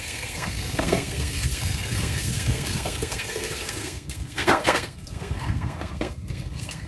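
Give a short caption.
Tap water pouring and splashing into a plastic basin.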